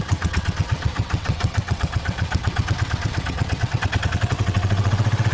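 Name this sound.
engine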